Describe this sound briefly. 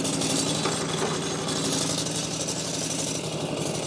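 Portable bandsaw mill's petrol engine.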